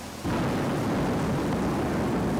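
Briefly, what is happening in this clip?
Thunder over steady rain.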